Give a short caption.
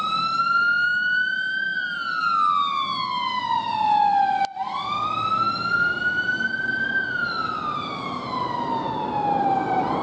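Volvo FL fire engine's diesel engine pulling out and accelerating.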